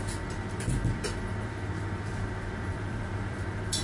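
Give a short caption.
Light clicks and taps of hands handling fondant decorations and a cake turntable, over a steady low hum. A few dull knocks stand out.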